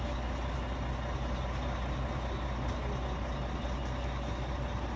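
Charter bus's diesel engine idling, a steady low drone.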